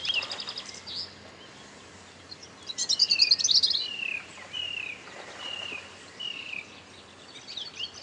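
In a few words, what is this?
birds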